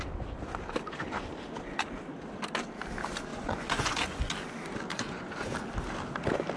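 Irregular sharp clicks and taps of a trekking pole's tip striking granite, with footsteps scuffing over rock.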